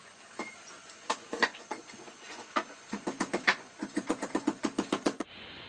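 Wooden pestle pounding ginger and garlic in a small metal bowl. A few scattered knocks come first, then a quick, even run of strokes about five a second that stops suddenly about five seconds in.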